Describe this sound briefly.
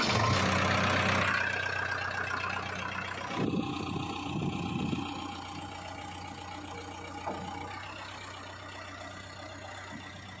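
JCB 3DX backhoe loader's diesel engine being started.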